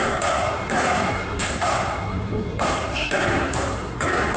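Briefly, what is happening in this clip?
Table tennis rally: the ball clicking off paddles and the table in a steady run of sharp hits, back and forth.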